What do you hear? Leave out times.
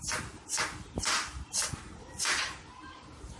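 Kitchen knife chopping an onion on a plastic cutting board.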